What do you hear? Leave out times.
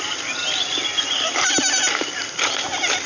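Goat bleating.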